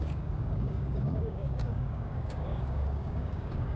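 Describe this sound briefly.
Car engine running at low revs, a steady low hum as the car rolls slowly, with a few light clicks.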